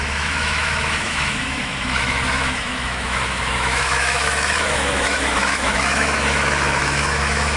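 Zetor tractor's diesel engine running steadily under load as the tractor drives over rough ground, getting a little louder near the end as it heads up a dirt mound.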